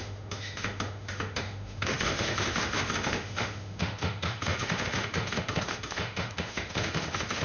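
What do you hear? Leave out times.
Metal spatulas rapidly chopping and scraping ice cream mixed with Oreo cookies on a steel cold plate.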